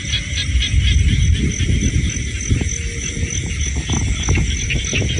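Chorus of crickets and other night insects, a steady high trilling with rapid pulses, over a low rustling rumble.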